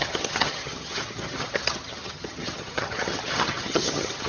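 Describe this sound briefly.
Dense, irregular crackling and rustling, full of small clicks, from things being handled close to the microphone.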